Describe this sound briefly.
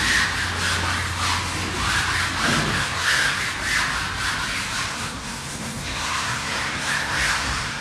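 Blackboard eraser rubbing chalk writing off a chalkboard in quick back-and-forth strokes.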